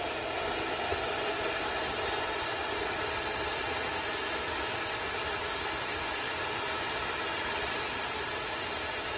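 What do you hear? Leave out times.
Kingtech K180 gas turbine jet engine (18 kg thrust) running: a loud, steady rush with a high turbine whine that climbs slowly in pitch throughout as the engine speeds up.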